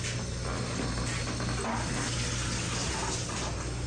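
Steady room background of a fish room: the low, even hum of aquarium air pumps with a faint watery hiss. A brief small sound comes about two seconds in.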